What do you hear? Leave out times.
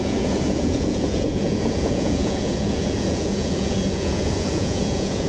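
Freight cars of a passing CSX freight train rolling by close, with a steady loud rumble and scattered clicks of the wheels over the rails.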